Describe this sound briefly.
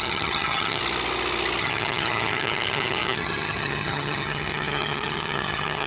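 Belarus 510 tractor's diesel engine running under load as it pulls a heavily overloaded trailer, growing louder as it comes close. Its pitch and level shift in steps a few times.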